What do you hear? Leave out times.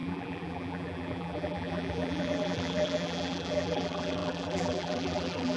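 InterCity passenger train of coaches running past along the platform road.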